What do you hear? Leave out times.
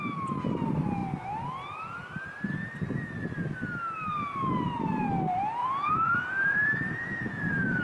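A siren wailing.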